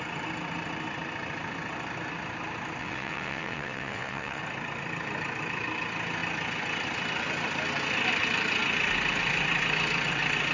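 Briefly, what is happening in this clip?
JCB Eco Xcellence backhoe loader's diesel engine running.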